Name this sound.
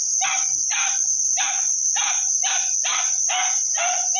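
puppy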